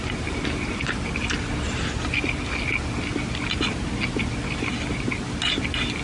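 A person chewing a mouthful of spaghetti and pepperoni, with scattered faint light clicks, as of a spork against the pan.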